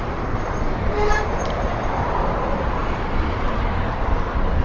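Steady low rumble of wind and traffic noise on a body-mounted action camera's microphone, with one short beep about half a second in.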